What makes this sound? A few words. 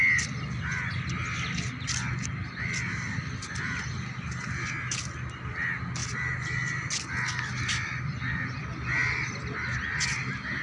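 crow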